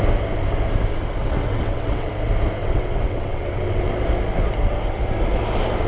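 Motorcycle engine running steadily at cruising speed, with a constant rush of wind and road noise over it.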